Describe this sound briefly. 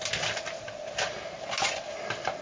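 Crinkling, rustling and small clicks of fly-tying materials being handled at the vise.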